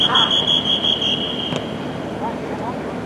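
Referee's pea whistle blown in one long, warbling blast of about a second and a half, signalling a stoppage in play. It comes just after a sharp thump, and a short shout overlaps its start.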